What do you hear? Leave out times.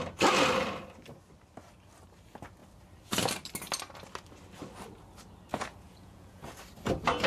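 Irregular metal clanks, knocks and scrapes as a homemade coilover strut, its top bolts undone, is worked loose and pulled out of a Toyota AE86's front suspension.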